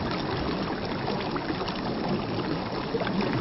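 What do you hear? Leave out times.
Shallow river current running over rocks, a steady rush of water.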